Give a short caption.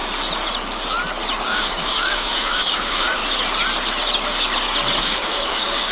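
Many wild birds calling at once: a dense high twittering chorus.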